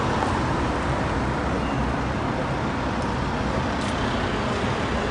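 Steady city street traffic noise, a low even rumble of passing vehicles.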